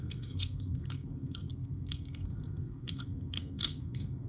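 Small metal clicks of a switchblade-style comb being fiddled with at its button and catch, irregular and faint, then one loud sharp snap near the end as the spring-loaded comb flicks open.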